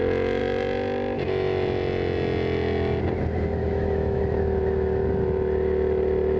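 Yamaha FZ-07's parallel-twin engine running on the move: its note rises for about a second, drops off over the next two seconds, then settles to a steady pitch.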